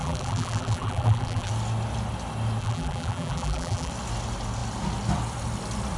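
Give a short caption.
Kitchen tap running into a stainless-steel sink while wet hair bundles are squeezed and rinsed by hand, over a steady low hum.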